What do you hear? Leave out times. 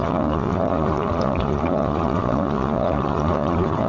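GE dishwasher running mid-cycle: a steady rush of water spraying and sloshing inside the tub, with a faint regular pulsing in it.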